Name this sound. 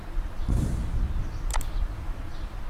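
computer mouse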